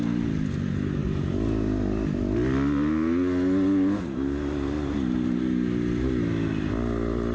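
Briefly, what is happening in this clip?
Motocross bike's engine heard from on board, revving hard and dropping back again and again as the rider accelerates, shifts and rolls off for corners.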